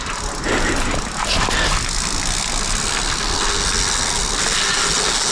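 Gravel bike riding over a chunky, loose rocky section: steady tyre noise over stones, with scattered clicks and knocks from the bike rattling.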